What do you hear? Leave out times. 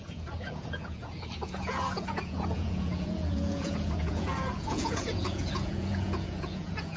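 Young free-range village chickens, lying with their legs tied, clucking and now and then squawking, over a low steady hum.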